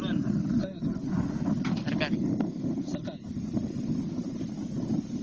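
A vehicle engine running steadily, with indistinct voices speaking briefly now and then over it.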